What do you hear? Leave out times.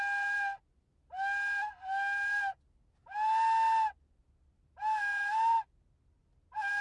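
A whistle blown in six held toots on one unchanging note.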